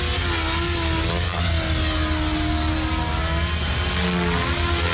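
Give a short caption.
Radio-controlled model helicopter flying overhead. The whine of its motor and rotor rises and falls in pitch again and again as it swoops through aerobatic manoeuvres.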